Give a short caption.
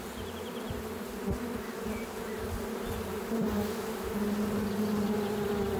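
Close-up of a honeybee swarm buzzing as it streams into a hive at the entrance: a steady low hum with the wavering pitches of single bees flying past. A few short, sharp taps stand out.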